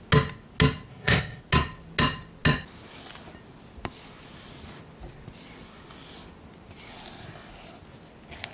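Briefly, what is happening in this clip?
Wire whisk stirring batter in a glass bowl, in two spells of steady scraping.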